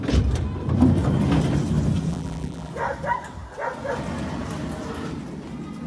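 Corrugated sheet-metal up-and-over garage door being swung open, a rattling rumble that starts suddenly and tails off as the door rises, with a few short high squeaks partway through.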